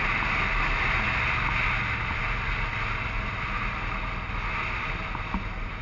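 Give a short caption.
Riding motorcycle heard through the action camera's microphone: steady wind and road rush over the engine's low running note.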